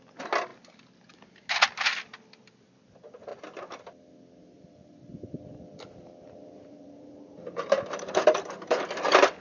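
Metal hand tools clinking and clattering in a toolbox as they are rummaged through and taken out, in several short bursts, the longest and loudest near the end.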